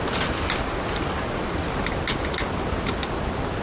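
A few sharp, irregular ticks and clicks from the lit wood-burning tent stove, the loudest pair a little past two seconds in, over a faint steady hiss.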